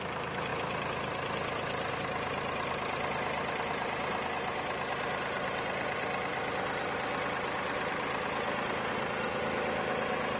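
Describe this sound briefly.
1969 David Brown 780 Selectamatic tractor's three-cylinder diesel engine idling steadily.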